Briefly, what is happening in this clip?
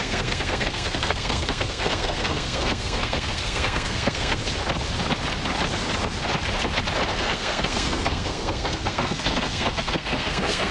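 Heavy wind buffeting the microphone, mixed with water rushing and splashing under a windsurf board moving across choppy water; a steady, loud rumble with irregular spatters throughout.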